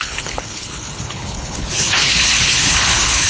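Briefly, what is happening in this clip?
Rib-eye steaks sizzling on the flat-top of a Pit Boss Ultimate Griddle.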